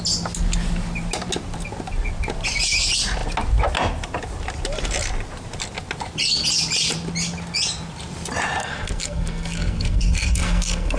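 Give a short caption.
Ratchet and 8 mm socket undoing the bolts of a concentric clutch slave cylinder: short runs of ratchet clicking, with a few sharp metal knocks.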